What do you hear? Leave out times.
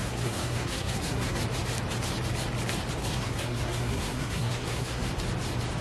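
Fingers scratching the soft plush fabric of a Squishmallow stuffed toy in rapid, even strokes, over a low steady hum.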